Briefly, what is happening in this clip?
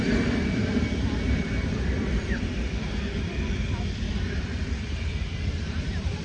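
Airbus A380 jet engines at low thrust as the airliner rolls slowly past: a steady rumble and hiss.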